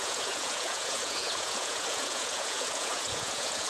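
A shallow rocky stream running steadily, an even wash of flowing water.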